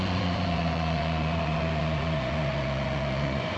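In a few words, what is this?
motorcycle engine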